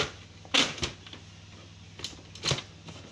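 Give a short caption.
Plastic clicks and clunks from a Samsung 3401 laser multifunction printer as its scanner unit and top cover are lifted open to reach the toner cartridge: about ten sharp, irregular knocks.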